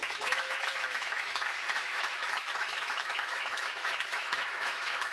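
An audience applauding, a dense steady clapping that starts suddenly at once.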